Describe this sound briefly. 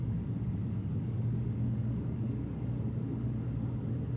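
Boeing 777-300ER's General Electric GE90-115B turbofans at taxi power, heard from inside the cabin as a steady low drone with a hum.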